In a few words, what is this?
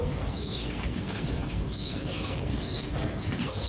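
bird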